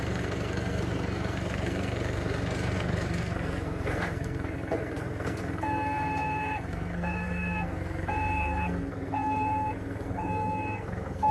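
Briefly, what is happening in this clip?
Forklift engine running.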